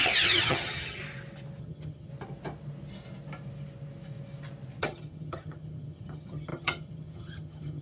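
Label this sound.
miter saw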